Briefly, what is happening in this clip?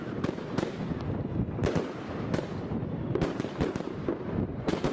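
Slooijer 19-shot fireworks cake firing.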